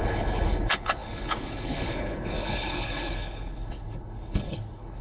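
A drawer latch clicks sharply twice about half a second in as it is released. The wooden cabinet drawer then slides open with a brief scraping rush, and a single knock follows near the end.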